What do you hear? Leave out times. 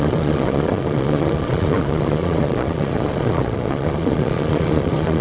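Motorcycle engine running steadily under way.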